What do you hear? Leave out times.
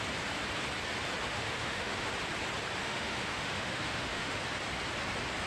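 Storm rain pouring down steadily, an even hiss that does not change.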